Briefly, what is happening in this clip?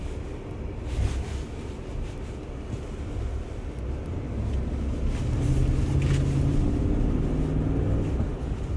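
Ford F-150's 5.0-litre V8 heard from inside the cab while driving.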